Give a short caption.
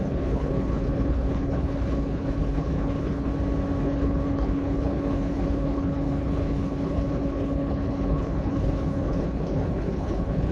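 Volvo B7TL double-decker bus on the move, heard from inside the lower deck: its 7-litre six-cylinder diesel runs steadily under a low rumble of road noise, with a steady whine that slowly rises and falls in pitch.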